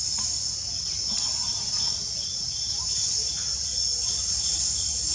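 Steady high-pitched insect chorus, with a second insect calling in short pulses of about four a second from about one and a half seconds in.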